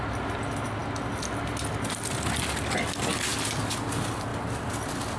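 Metal tags on dog collars jingling as a wolf dog and a puppy run and wrestle, the clinking busiest from about one and a half to three and a half seconds in, over a steady low background hum.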